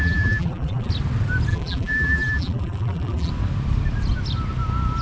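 Steady low rumble, like a vehicle on the move, with clear whistled notes over it. A few short notes step up in pitch, and three are held for about half a second each, at the start, about two seconds in and near the end, mixed with faint short chirps.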